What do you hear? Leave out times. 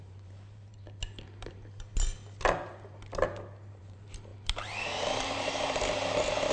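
Electric hand mixer running with its beaters in a crumbly shortbread dough in a glass bowl.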